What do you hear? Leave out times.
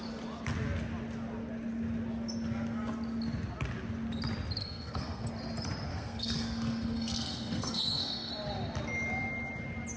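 Basketball game sounds in a large gym: a ball bouncing on the hardwood court, short high sneaker squeaks and indistinct calls from the players, over a steady low hum.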